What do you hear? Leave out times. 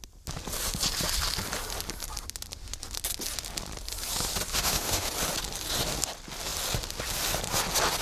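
Wood campfire crackling with sparse sharp pops.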